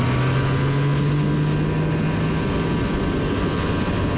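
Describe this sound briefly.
Snowmobile engine running under way, its pitch falling and climbing several times as the throttle changes, over a steady rushing noise.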